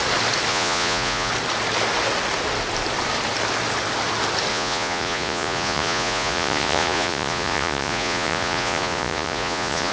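Steady rushing and splashing of water churned up by the wakes of passing boats.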